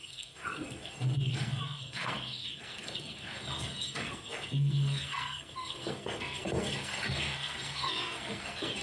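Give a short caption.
A brood of chicks peeping continuously in high, rapid chirps, with adult hens clucking low a few times.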